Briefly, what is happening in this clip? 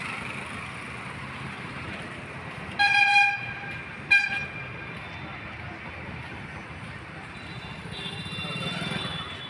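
Roadside traffic, with vehicles passing one after another.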